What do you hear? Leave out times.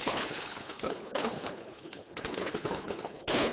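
Fireworks going off without pause: many overlapping bangs and pops in quick, irregular succession, some much louder than others.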